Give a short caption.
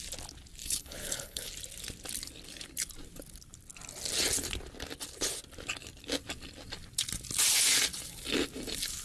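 Close-miked eating sounds: steady chewing and crunching with many small clicks, mixed with scraping.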